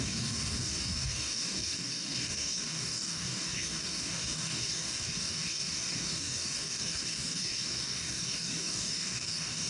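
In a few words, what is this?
water tap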